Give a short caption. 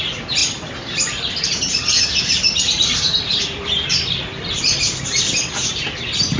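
Many small birds chirping in quick, irregular short calls.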